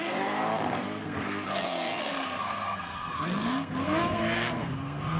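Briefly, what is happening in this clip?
A Corvette drift car sliding on track, its engine revving up and down in repeated rising and falling sweeps while the tyres squeal.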